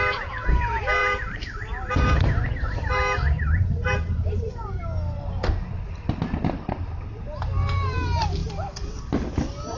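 A car alarm sounding a fast up-and-down warble alternating with pulsing tones, which stops about four seconds in. Fireworks bangs come at intervals over it, the loudest a pair close together about two seconds in.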